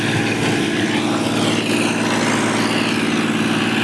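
Motorbike engine running at a steady speed while riding, with wind rushing over the microphone.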